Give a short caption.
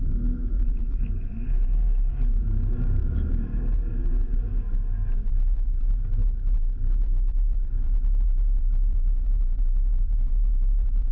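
Mitsubishi 3000GT VR-4's twin-turbo V6 idling, heard inside the cabin as a steady low rumble.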